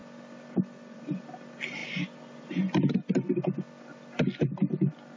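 A few computer mouse clicks over a steady electrical hum, with short bursts of low, half-spoken speech in the second half.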